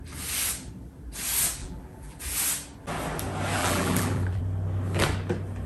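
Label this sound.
vacuum cleaner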